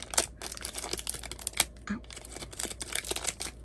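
Small clear plastic bag crinkling and crackling in the hands as it is handled and opened, in quick, irregular clicks.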